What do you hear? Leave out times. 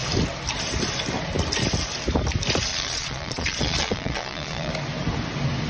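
Uneven, gusty wind rumble on the microphone, over milk pouring from a carton into a large steel pot of milk.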